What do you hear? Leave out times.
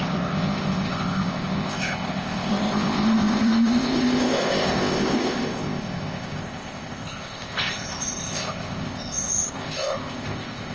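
Automated side-loader garbage truck with its diesel engine running.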